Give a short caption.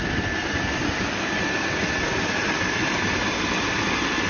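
Robowash touchless car wash spraying foam onto a car: a steady hiss of spray with the machine's pump running.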